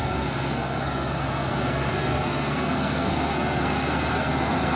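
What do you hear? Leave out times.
Farm tractor engine running steadily under load as the tractor drags a tilling implement through a flooded, muddy paddy.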